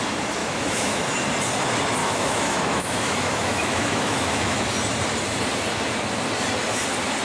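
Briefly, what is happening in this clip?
Double-stack intermodal freight train's container well cars rolling past: a steady noise of steel wheels on rail, with occasional faint clicks.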